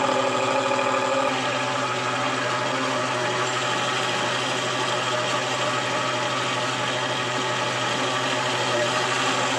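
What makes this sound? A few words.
milling machine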